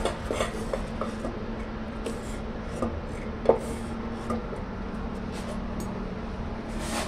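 Wooden slotted spatula scraping and knocking lightly against a non-stick kadhai while fishing boiled drumstick pieces out of the cooking water, with a sharper knock about three and a half seconds in. A faint low hum stops about halfway through.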